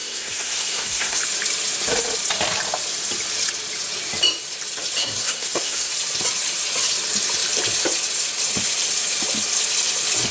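A hand kneading raw chicken pieces in a sticky honey marinade in a glass bowl: continuous wet squelching with many small irregular clicks.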